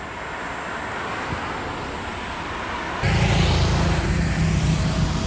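Road traffic: a car going by on the road, its tyre and engine noise growing louder. About two and a half seconds in, a louder rush with a low rumble starts abruptly, then stops just before the end.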